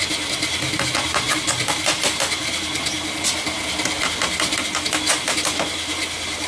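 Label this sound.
tapping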